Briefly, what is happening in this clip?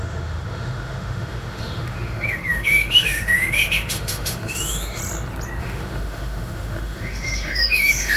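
Steady low rumble of a motorcycle on the move along a country lane.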